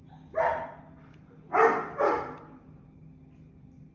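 A dog barking three times: a single bark, then a quick double bark about a second later.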